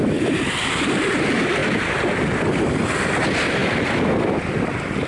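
Small ocean waves washing over the sand at the water's edge, a steady surf hiss that swells twice and eases off, with wind buffeting the microphone underneath.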